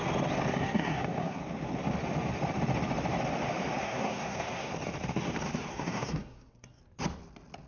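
Cordless drill driving a hole saw through a wall, running hard under load with a rough, grinding cut. It stops about six seconds in, and there is a short burst of drilling about a second later.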